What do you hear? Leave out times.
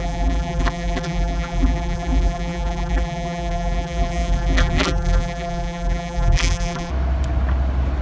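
Scattered sharp clicks and knocks of LED display cabinets being fitted together and their locking latches worked, over a steady low hum.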